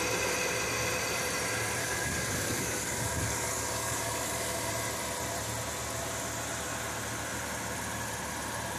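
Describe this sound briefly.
Cadillac Series 62 V8 engine idling steadily under the open hood.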